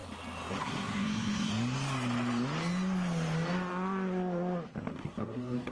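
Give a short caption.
Rally car engines, a Škoda rally car among them, revving hard through corners, the pitch rising and falling with throttle and gear changes.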